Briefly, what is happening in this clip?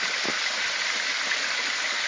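Small waterfall pouring down rock and splashing into a shallow pool: a steady, even rush of falling water.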